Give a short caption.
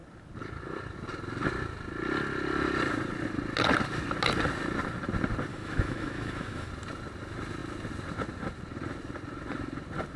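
A small enduro motorcycle's single-cylinder engine running steadily as it rides through tall grass, with sharp knocks and rattles from the bike over rough ground.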